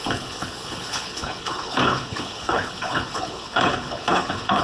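Shaved steak sizzling in a frying pan while a spatula scrapes through it and knocks against the pan as the meat is pulled apart, giving a few irregular sharp taps.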